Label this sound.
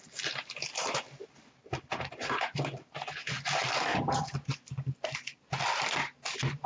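card pack wrapper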